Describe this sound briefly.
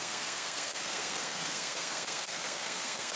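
Steady rain falling, with frequent sharp ticks of single drops landing close by.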